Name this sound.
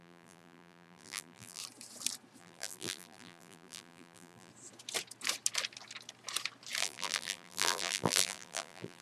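plastic bag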